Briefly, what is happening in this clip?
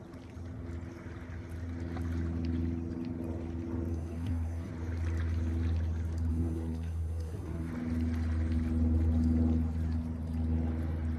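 Motorboat's outboard engine running steadily as a low hum, swelling and easing a little in loudness.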